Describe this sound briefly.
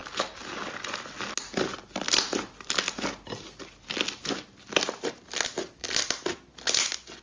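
Hands kneading and squeezing slime.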